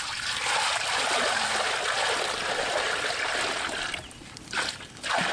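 Water running and splashing, easing off briefly about four seconds in before starting again.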